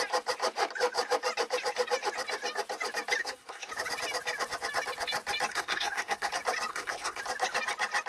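A metal hand file rasping back and forth along a small knife's steel blade clamped in a vise: a quick, chattering scrape with a faint metallic ring, pausing briefly just under three and a half seconds in.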